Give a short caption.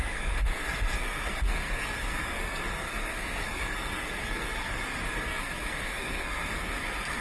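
Steady rushing of a fast river current.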